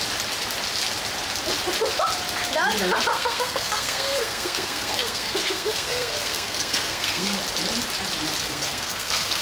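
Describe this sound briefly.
Heavy rain falling steadily on a flooded concrete yard and surrounding foliage, an even hiss.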